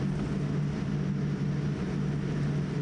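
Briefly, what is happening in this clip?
Steady cabin noise inside a Boeing 787-8 taxiing, its Rolls-Royce Trent 1000 engines at low taxi power: an even low hum with a soft hiss over it.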